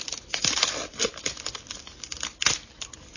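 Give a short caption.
Foil wrapper of a Panini Contenders football card pack crinkling and tearing as it is opened by hand: an irregular run of crackles that swell in several bursts.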